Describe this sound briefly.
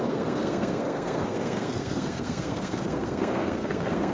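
Motor vehicle running with dense engine and road noise.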